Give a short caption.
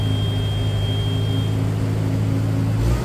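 Tractor diesel engine running steadily while hauling a trailer loaded with earth, its engine note shifting a few times.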